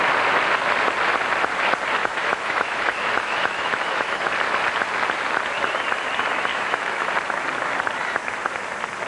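Large audience applauding, a dense patter of many hands clapping that dies away near the end.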